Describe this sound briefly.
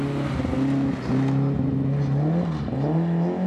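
Mercedes-Benz 190 rally car driving hard over loose gravel, its engine revving up and dropping back again and again through gear changes and lifts in the corners.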